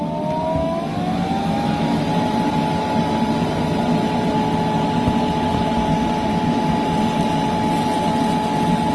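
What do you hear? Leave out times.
Homemade bottle vacuum cleaner driven by a DC brushless computer cooling fan.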